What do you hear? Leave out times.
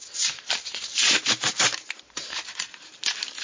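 Plastic and cardboard blister packaging of a Pokémon card pack being torn and crinkled open by hand. It is a run of small crackles and clicks.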